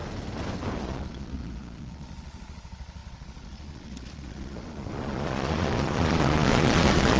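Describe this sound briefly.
Wind rushing over the microphone of a camera on a moving vehicle.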